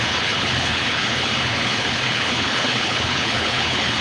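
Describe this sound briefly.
Steady faint hiss of a recording's background noise, with a low hum underneath. Nothing else happens.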